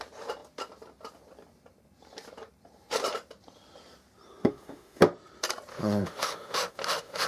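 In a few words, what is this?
packaging handling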